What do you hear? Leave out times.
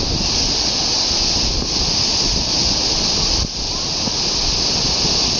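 Fast mountain river rushing over rocks and boulders: a loud, steady rush of white water.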